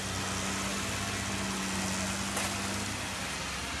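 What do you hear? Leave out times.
Engine of a truck-mounted auger drill rig running steadily under load while it bores a foundation pier hole.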